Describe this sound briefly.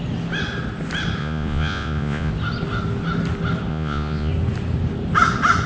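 A crow cawing.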